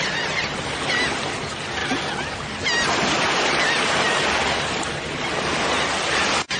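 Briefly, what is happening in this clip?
Shorebirds calling over lapping water: a steady stream of short, high chirping calls.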